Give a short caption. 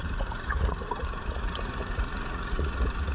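Engine of a 4-inch gold dredge running steadily, with creek water rushing and splashing close to the camera.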